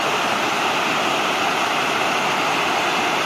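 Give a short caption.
River water pouring over a broad, low weir: a steady, loud rush. A deeper low rumble swells in and drops away several times.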